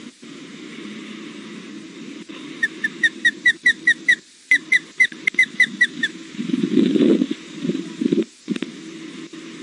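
Juvenile osprey giving its food-begging call: a rapid run of short, high, whistled chirps, about five a second for roughly three and a half seconds. A low rumbling burst lasting a second or two follows and is the loudest sound, over a steady low background hum.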